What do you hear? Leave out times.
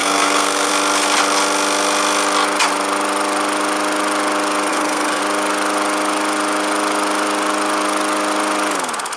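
Push lawnmower engine running while a tree branch is fed down through a hole cut in the deck onto the spinning blade, which chews it up with loud, rough, irregular grinding as the engine wavers under the load.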